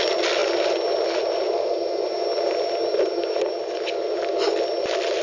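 Camping gas stove burning steadily under a steaming pot of water, with scattered crinkles and clicks of a plastic instant-noodle packet being opened and handled.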